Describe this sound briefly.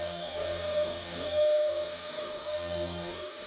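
Wet/dry canister vacuum cleaner running steadily, its motor whining over the noise of suction as the wand is worked over a carpet.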